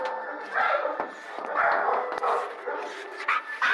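A dog barking several times in short bursts.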